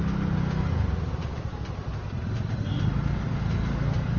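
A two-wheeler's engine running while riding, with wind rush on the microphone and street noise. The engine eases off about two seconds in and picks up again.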